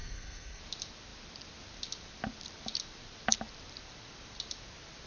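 Computer mouse buttons clicking a handful of times, short sharp clicks spaced irregularly, the loudest about three seconds in.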